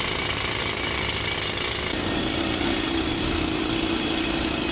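Handheld pneumatic rock drill hammering a hole into a stone slab, a loud steady clatter. Its tone shifts slightly about two seconds in.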